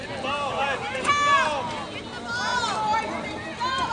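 Several voices talking at once, overlapping chatter from spectators close by, with no single clear voice.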